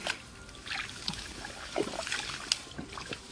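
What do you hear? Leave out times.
Irregular splashing and sloshing of shallow muddy water as a person wades and pulls up clumps of wet grass and mud by hand.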